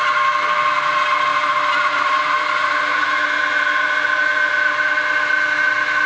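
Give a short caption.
CNC router spindle running with a steady high whine as a compression bit cuts a part's profile through plywood, over an even hiss of cutting noise.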